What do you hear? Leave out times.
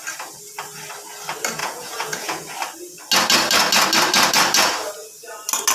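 A metal ladle stirring and scraping a thick curry in a steel pot, with light scattered clinks.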